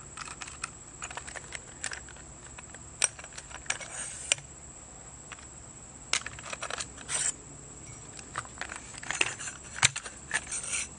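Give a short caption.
Blue Dot Outfitters Kona kayak cart being taken apart by hand: irregular clicks, clanks and rattles of its parts being pulled off, handled and packed away.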